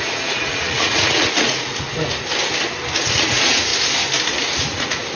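Plastic stretch film being pulled off its roll and wound around a cardboard-covered panel, crackling and rustling repeatedly as it stretches and rubs against the cardboard.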